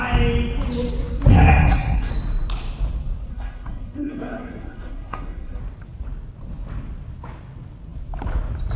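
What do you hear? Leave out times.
Table tennis hall between points: voices calling out.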